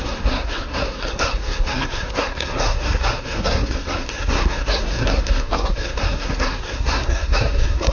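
Mountain bike rolling along a rooty forest dirt trail: a steady low rumble from the tyres and ground, with irregular sharp clicks and rattles from the bike jolting over roots and bumps.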